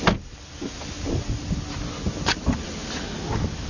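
A sharp click shortly after the start as the Chrysler 200's trunk release is pressed, then steady background noise with a couple of fainter clicks and handling sounds near the middle.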